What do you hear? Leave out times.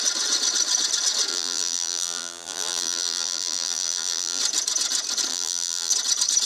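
A drill press running with its bit cutting into the metal flange of a VW Jetta Mk1 front wheel hub, enlarging a bolt hole.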